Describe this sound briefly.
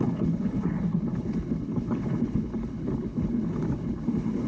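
Mountain bike's knobby front tyre rolling over rough grassy ground, a steady rumble and rattle with sharp knocks from bumps, two of them loud.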